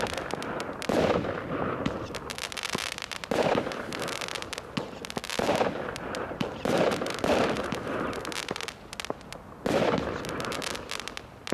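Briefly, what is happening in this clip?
Great Grizzly Tidal Surge 25-shot consumer firework cake firing shot after shot.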